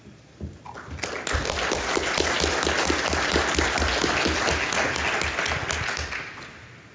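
Audience applauding at the end of a talk: the clapping starts about half a second in, swells quickly, holds, and fades away near the end.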